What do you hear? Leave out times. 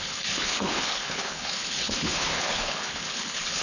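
Gloved hands mixing raw chicken wings in a wet marinade of egg, batter flour and spices: a steady rustling, stirring noise with occasional sharper clicks.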